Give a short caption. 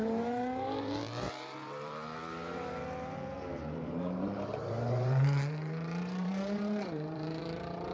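Sports car engines accelerating hard one after another, a Ferrari 360 among them, each revving up in rising sweeps with drops at the gear changes.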